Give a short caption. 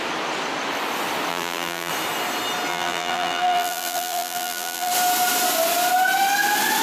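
Alstom Série 9000 electric multiple unit pulling away from a station platform. Its traction motors give a whine that climbs in pitch in several rising steps as it accelerates, over a growing rumble and clatter of wheels on rail as the cars pass.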